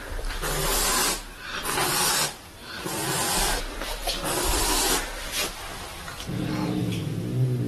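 Turkish Van cat hissing, several forceful hisses in a row, then a low, steady growl held for the last three seconds or so.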